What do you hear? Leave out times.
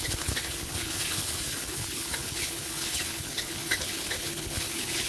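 Boiled shimeji mushrooms sizzling as they are stir-fried in hot oil in a wok with sautéed shallots and garlic. A metal spatula stirs them, with occasional light scrapes and clicks against the wok.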